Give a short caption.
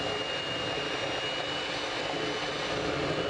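Hamilton Beach electric hand mixer running steadily, its beaters whipping eggs in a stainless steel bowl, with a constant high whine over the motor noise. The eggs are being beaten until frothy and aerated.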